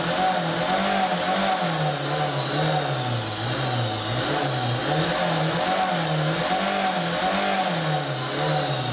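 Old Mercedes-Benz Vito diesel van's engine heard from inside the cab while driving, its pitch rising and falling over and over every second or two, with a steady high whine above it.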